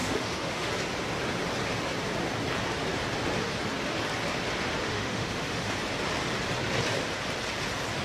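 Tsunami flood surge pouring through a street: a steady, loud rush of water carrying wreckage.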